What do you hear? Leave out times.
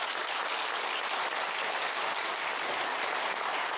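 Audience applauding: many hands clapping, starting abruptly and keeping on at a steady level.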